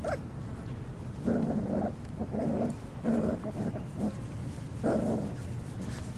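Australian Labradoodle puppies vocalizing as they play-fight: a brief high yip at the very start, then about five short growls over the next few seconds.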